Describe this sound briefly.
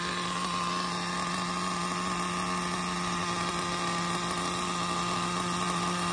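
Small glow-fuel engine of an XTM X-Cellerator nitro RC monster truck idling steadily on nitro-free fuel of methanol and castor oil, while it is being tuned at rest.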